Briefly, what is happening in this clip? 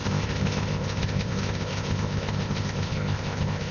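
Kubota DC-105X combine harvester running under load as it cuts and threshes lodged rice: a steady diesel engine and machinery drone.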